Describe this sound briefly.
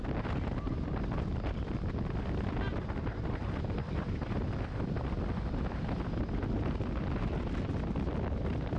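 Loud, steady wind buffeting the microphone of a camera mounted on a motorcycle at highway speed, with the bike's running noise underneath.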